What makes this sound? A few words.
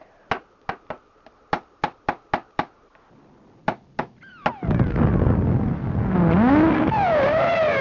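knocking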